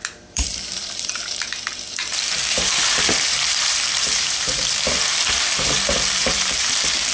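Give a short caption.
Light clicks and taps of a silicone spatula among whole spices in a pan.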